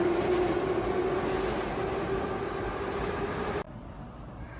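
Kyiv Metro train moving along the station platform: rail and running noise with a steady motor whine, slowly getting quieter as it pulls away. About four seconds in, the sound cuts off sharply to a much quieter platform background.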